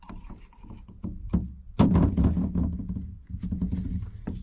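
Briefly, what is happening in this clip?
Small metal clicks and knocks of hand tools and a snap ring on the steel fan drive hub as the ring is worked into its groove.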